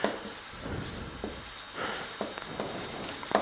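Marker pen writing on a whiteboard: a run of short, faint strokes.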